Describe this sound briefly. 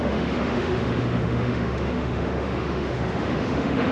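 Steady rush of fast-flowing river water, with a faint steady low hum underneath.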